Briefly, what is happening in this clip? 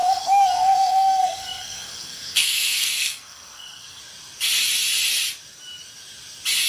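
Owl calls.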